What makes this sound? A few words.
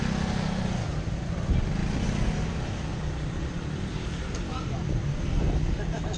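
motorcycle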